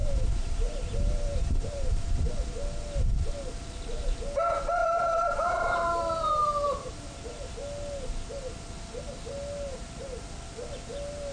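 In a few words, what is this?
rooster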